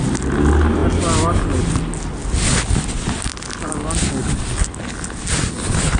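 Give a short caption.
Muffled rustling and rubbing on a covered microphone, with many short clicks and indistinct, muffled voices.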